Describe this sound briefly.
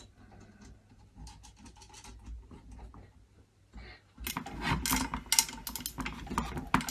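Metal parts of a Wolfcraft drill stand being handled and fitted together.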